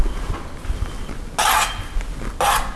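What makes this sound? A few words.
paintbrush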